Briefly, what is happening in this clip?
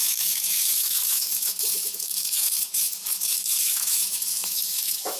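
Aluminium foil crinkling and rustling irregularly as it is rolled up around a sausage and its ends twisted shut.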